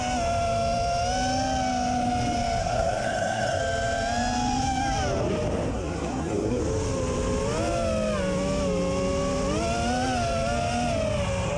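An FPV racing quadcopter's DYS SE2205 brushless motors whine, the pitch rising and falling continually with the throttle, heard through the action camera mounted on the quad. A low rushing noise of wind and prop wash runs underneath.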